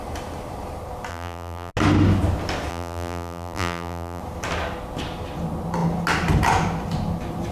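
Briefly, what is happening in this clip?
Knocks, taps and clicks of handling.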